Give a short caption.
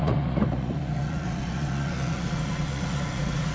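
An engine idling steadily with a low, even hum.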